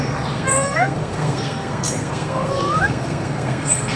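Two short, rising squeaky calls from a long-tailed macaque, one about a second in and another near three seconds, over a steady low hum.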